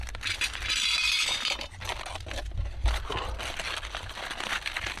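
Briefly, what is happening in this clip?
Crinkling, rustling and light clinking as food and cookware are handled.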